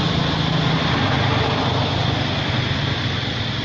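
Low, steady motor hum of a distant vehicle that slowly fades, over a steady outdoor hiss.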